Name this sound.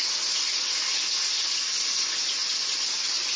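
frying chicken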